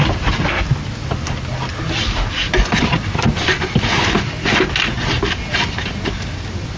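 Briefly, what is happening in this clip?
Scattered knocks, clicks and scuffs of hands and tools working a rear shock absorber loose from its mounts.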